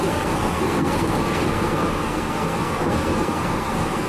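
A Port Liner automated guideway train running at speed along its elevated concrete guideway, heard from inside the car. Its rubber tyres give a steady rumble, with short thumps about a second in and again near three seconds.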